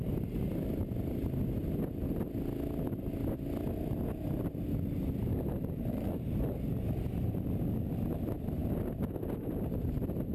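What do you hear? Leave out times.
KTM 1190 Adventure R's V-twin engine pulling the bike up a steep loose-gravel climb, its note rising and falling as the throttle is rolled on to keep the rear wheel from spinning out. Wind buffets the microphone throughout.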